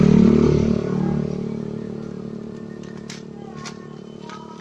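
A motor vehicle passes close by, loudest at the start, then dropping in pitch and fading away over the next few seconds. A few short clicks follow in the second half.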